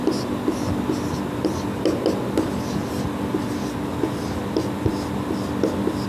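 Marker writing on a whiteboard: short squeaks and light taps of the tip as the strokes are made, the loudest taps a little after one and a half seconds in, over a faint steady room hum.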